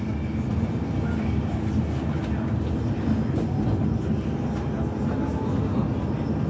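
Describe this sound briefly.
Cabin running noise of an Alstom Citadis Dualis tram-train travelling at speed: a steady rumble of steel wheels on the rails.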